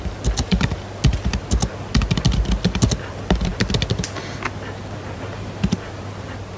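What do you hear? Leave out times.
Typing on a computer keyboard.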